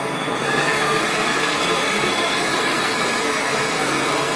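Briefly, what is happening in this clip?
Handheld gas torch burning with a steady hiss while brazing copper refrigerant tubing.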